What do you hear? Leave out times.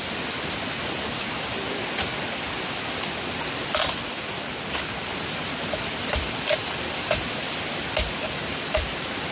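Steady high-pitched insect drone over outdoor hiss.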